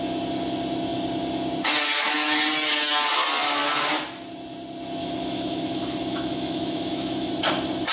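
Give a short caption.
A power tool cutting through the sheet-steel radiator support in three bursts.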